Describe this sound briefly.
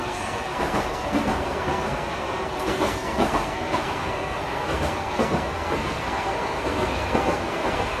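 Chikuho Electric Railway 3000 series electric car running at speed, heard from inside with the windows open: the growl of its nose-suspended traction motors over wheel-and-rail running noise and scattered clicks from the track.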